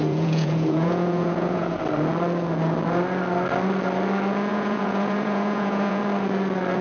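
Stock Honda B16A four-cylinder engine of a 1992 Civic EG6, heard from inside the cabin, revving hard with its pitch rising and falling as the car accelerates and slows through the course. It climbs steadily for a few seconds, then drops off sharply near the end.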